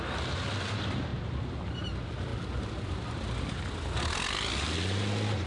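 Brutus's 47-litre BMW VI aircraft V12 engine running loud as the car pulls away and drives past. It surges with rising revs about four seconds in, then drops off near the end.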